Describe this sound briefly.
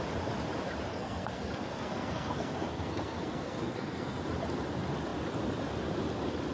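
Mountain stream rushing over rocks.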